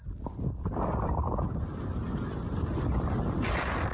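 Wind buffeting a phone's microphone held at an open car window while driving, over the car's road noise, with a louder gust near the end.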